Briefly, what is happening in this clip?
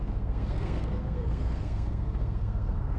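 A boat's engine running steadily under wind buffeting the microphone and the wash of waves.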